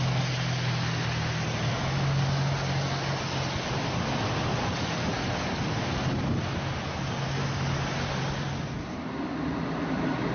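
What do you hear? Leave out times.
Fire engines driving through heavy rain and standing water: a steady hiss of rain and tyre spray over the low drone of diesel engines.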